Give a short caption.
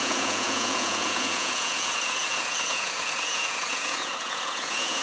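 Battery-powered 21-volt mini chainsaw cutting through a small log: a loud, steady high-pitched motor whine with chain noise, dipping slightly as it struggles a little in the cut.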